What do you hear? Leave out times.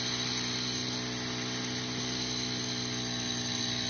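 Power sprayer's pump motor running at a steady speed, driving pesticide spray through the hose line to the spray lance.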